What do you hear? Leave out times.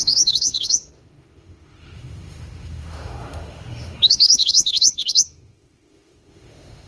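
Female mantenan gunung, a minivet, singing.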